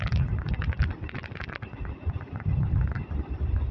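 Passenger train running along the track, a heavy steady rumble with wind buffeting the microphone and a quick run of sharp clicks and clatter in the first couple of seconds.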